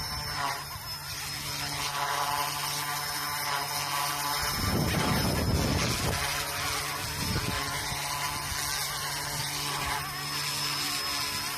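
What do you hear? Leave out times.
A GOOSKY S2 small electric RC helicopter spooling up.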